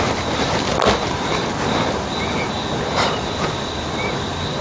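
Workshop handling of small parts on a motorcycle's open aluminium crankcase: one sharp click about a second in and a fainter click a couple of seconds later. A faint steady high tone runs underneath.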